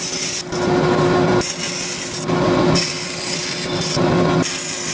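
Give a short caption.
Vertical bandsaw running with a steady hum while its blade cuts thin copper sheet into strips, the cutting noise growing louder in repeated short spells as the metal is fed through.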